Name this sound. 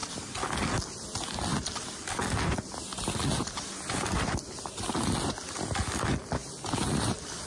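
footsteps in snow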